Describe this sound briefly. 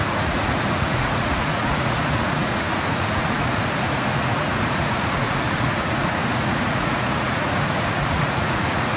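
Water rushing steadily over the Buckley Falls rock cascade on the Barwon River: an even, unbroken hiss of falling water.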